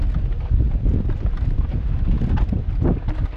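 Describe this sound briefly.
Wind buffeting the microphone of a mountain bike's on-board action camera as the bike rides fast down a dirt singletrack, with irregular clicks and rattles from the bike over the bumpy trail.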